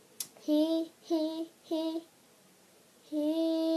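A young girl singing unaccompanied: a click, then three short notes on the same pitch, then a long held note near the end.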